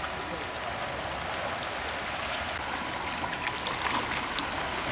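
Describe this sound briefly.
Steady outdoor hiss like running or lapping water.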